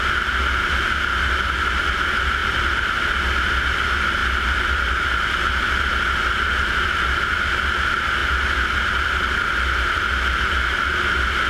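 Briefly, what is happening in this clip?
TP 100 turboprop engine and propeller running steadily in cruise flight, heard from a camera on the wing: a constant high whine over a low rumble, unchanging throughout.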